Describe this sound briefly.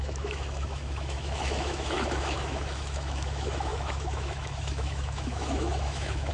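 Small waves lapping and trickling against the seawall's rocks over a steady low hum, with a couple of sharp clicks.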